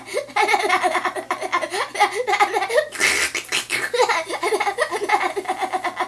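A person laughing without pause in rapid, high-pitched pulses, with a short noisy burst about three and a half seconds in.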